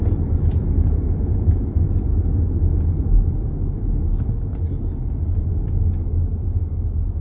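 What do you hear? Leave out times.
Inside the cabin of a BMW X5 (F15) being driven: a steady low road rumble with scattered sharp clicks and knocks, the front suspension noise being recorded.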